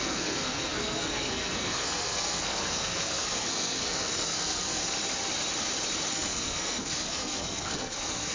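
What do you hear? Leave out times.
Steady heavy machinery noise from a Changlin wheel loader's diesel engine running as the loader raises and tips a bucket of grain.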